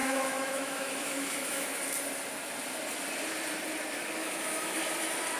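Electric commuter train (elektrichka) cars passing close by the platform at speed: a steady loud rush of wheels and air with a continuous humming whine mixed in.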